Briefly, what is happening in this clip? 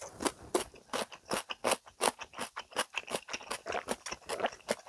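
Close-miked chewing of crispy fried chicken.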